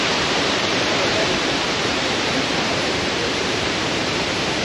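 Steady rush of fast-flowing water, an even hiss with no breaks.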